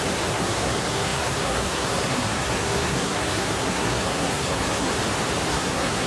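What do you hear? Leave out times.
Shallow mountain river rushing over low stone weirs: a steady, even rush of water.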